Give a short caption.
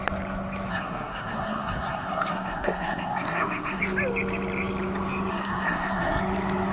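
Frogs calling from the rice paddies, scattered short calls over a steady low hum.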